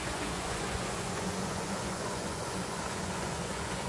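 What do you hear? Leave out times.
Spray fountain in a pond, its jet splashing back onto the water in a steady, even rush.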